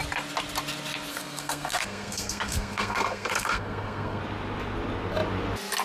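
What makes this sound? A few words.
clamps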